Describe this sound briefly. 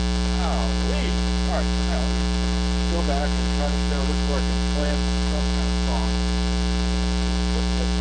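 Steady 60 Hz mains hum with its overtones, induced into the recording by the camera's AC adapter: a ground-loop fault. Faint wavering tones come and go over it.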